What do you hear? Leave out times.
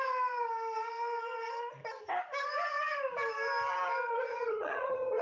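Siberian husky howling on and on.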